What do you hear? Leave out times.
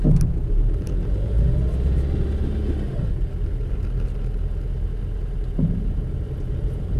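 Road rumble inside a car's cabin as it drives slowly over an uneven street, with a few dull knocks from the rear: a knock the mechanic judges to be rubber hitting rubber, not metal.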